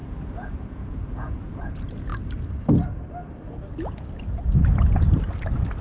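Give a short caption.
A pike splashing at the water's surface beside a kayak as it is handled by hand.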